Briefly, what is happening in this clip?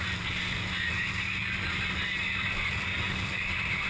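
A towed board planing across lake water: a steady hiss of spray with wind buffeting the helmet-mounted microphone, over a constant low hum.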